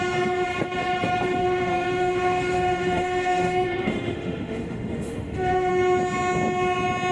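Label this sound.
train horn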